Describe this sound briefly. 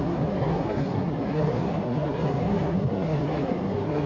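Long freight train of container and tank wagons rolling past at speed, its wheels clattering steadily over the rail joints.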